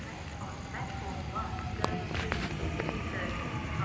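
Train pulling into the station platform: a steady rumble that grows slightly louder, with a few sharp clicks.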